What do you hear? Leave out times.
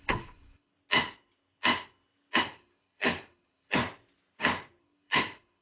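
Hammer driving nails into a new frame in a wooden boat's hull.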